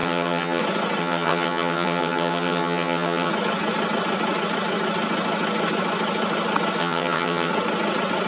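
Safari vehicle's engine idling steadily, with a few brief clicks.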